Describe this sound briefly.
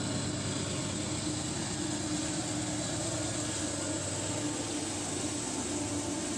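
Diesel locomotive horn of a loaded CSX coal train sounding for a grade crossing: two short blasts.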